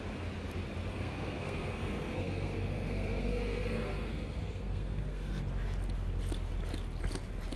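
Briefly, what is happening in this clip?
Road traffic around a car park: a steady rumble of cars idling and passing, with a faint engine hum that comes and goes.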